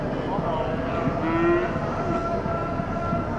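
Cattle-pen sound with a steady hum throughout, and a short call from one of the Texas Longhorn cattle about one and a half seconds in.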